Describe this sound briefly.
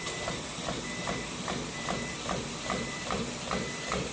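Metal spinning lathe running, its forming roller pressing a large spinning sheet-metal disc into a cone, with a dense hiss and a steady hum.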